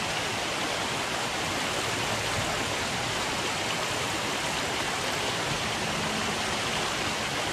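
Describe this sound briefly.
Steady rush of flowing river water, an even hiss with no distinct events, over a faint low hum.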